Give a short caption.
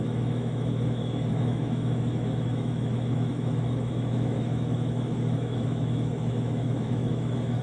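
A steady low hum with a faint even hiss, unchanging throughout, with no distinct events.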